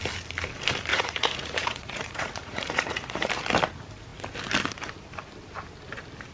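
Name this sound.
plastic packaging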